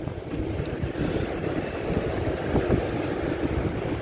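Wind buffeting the microphone over the steady wash of sea waves breaking on rocks.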